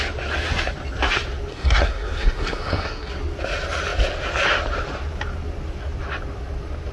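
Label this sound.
handling noise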